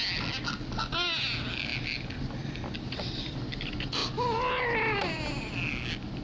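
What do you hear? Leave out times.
Newborn baby crying in three bouts.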